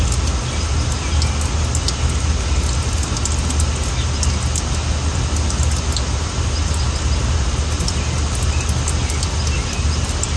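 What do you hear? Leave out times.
Garden ambience: a water fountain running steadily under a low, continuous rumble, with faint, scattered bird chirps.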